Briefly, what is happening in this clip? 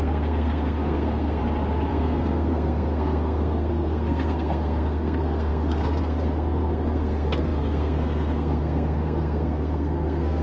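Bobcat E26 mini excavator's diesel engine running steadily under load, heard from the operator's seat, with scattered knocks from the bucket working dirt and rock during backfilling.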